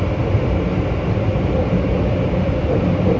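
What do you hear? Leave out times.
Tokyu 8500 series Hitachi chopper-controlled electric train running through the subway tunnel, heard from inside the passenger car: a steady rumble of wheels and traction motors with a faint steady hum.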